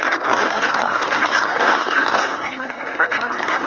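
A flock of ducks quacking, many calls overlapping into a continuous chatter.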